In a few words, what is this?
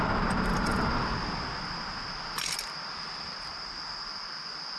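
water splashing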